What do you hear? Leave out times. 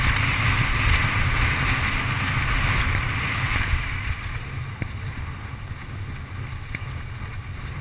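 Wind rumbling on a mountain-bike camera's microphone as the bike rolls fast over a dirt trail, with tyre noise and the bike rattling, plus a few sharp knocks over bumps.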